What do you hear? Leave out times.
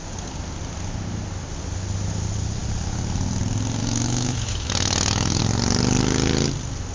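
Motor-vehicle engines running steadily, with one vehicle accelerating.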